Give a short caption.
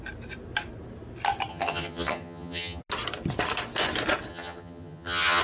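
Handling noises from a Morakniv Kansbol fixed-blade knife and its plastic sheath.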